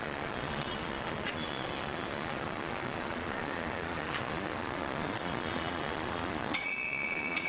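Steady background noise at a busy entrance, with a few light clicks. About a second before the end, a steady high-pitched tone with a higher overtone comes in.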